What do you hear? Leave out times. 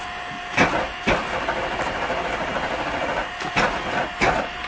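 Electric truck-tire regroover running with a steady hum while its heated blade cuts new grooves into the worn rubber tread.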